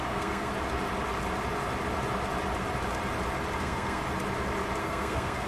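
Fish frying under a glass lid on a frying pan: a steady sizzle with scattered small pops and crackles.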